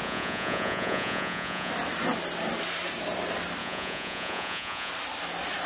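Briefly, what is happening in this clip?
Powerhorse 1800 PSI electric pressure washer spraying a jet of water from its steel lance into a truck's wheel well and tire: a steady hiss of spray hitting the plastic liner and rubber, with a steady low hum underneath.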